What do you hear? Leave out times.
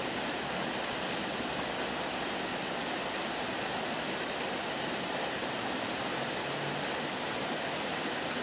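Water from a man-made rock waterfall falling steadily over several ledges into a shallow pool: a constant, even rush of splashing water.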